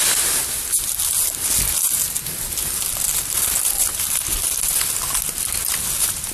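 Dry leaf litter and twigs rustling and crackling in irregular bursts, loudest at the start and again about one and a half seconds in.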